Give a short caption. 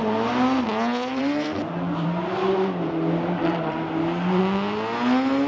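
Drift car engine revving hard and lifting off again and again.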